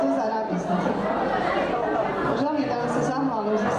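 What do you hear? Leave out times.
Several voices talking at once: overlapping chatter in a large hall.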